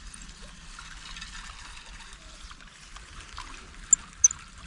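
Water trickling and splashing softly, with a few short, sharp, high-pitched clicks near the end.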